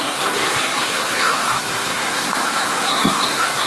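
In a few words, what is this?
ambience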